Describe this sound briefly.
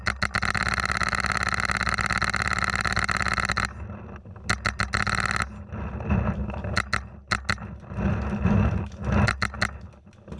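Dry brush, twigs and leaves scraping and rustling against the barrel-mounted camera and marker as the player pushes through scrub, with footsteps on dry dirt and leaf litter.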